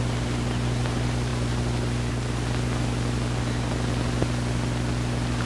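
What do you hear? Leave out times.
Steady low electrical hum with constant hiss, the background noise of the recording, with a couple of faint clicks.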